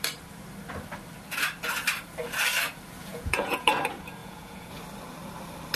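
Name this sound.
spatula stirring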